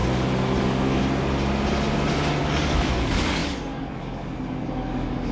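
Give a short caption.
Interior sound of an Alexander Dennis Dart SLF/Enviro 200 single-deck bus on the move: its diesel engine rises in pitch as it pulls away and works up through the gears.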